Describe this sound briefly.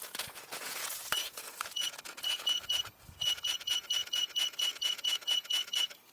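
Metal detector beeping as its coil sweeps stony, grassy ground.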